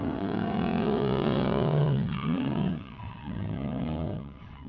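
Drift car's engine revving hard as it slides, with tyre squeal under it. The pitch climbs for about two seconds, drops sharply, then rises and falls again, and it is quieter from about three seconds in.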